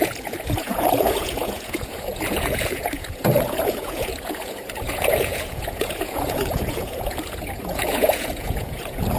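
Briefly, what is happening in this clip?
Canoe being paddled: a paddle dipping and pulling through calm lake water in repeated strokes, with water gurgling and trickling along the hull.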